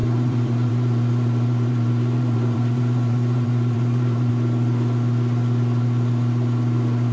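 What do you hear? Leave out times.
2016 Speed Queen top-load washer spinning with a steady low motor hum.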